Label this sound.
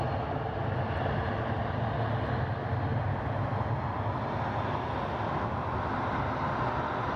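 jet engine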